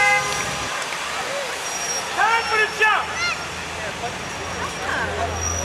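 A short, single vehicle horn toot just after the start, over steady street traffic noise. A few seconds in come several brief shouted calls that rise and fall in pitch.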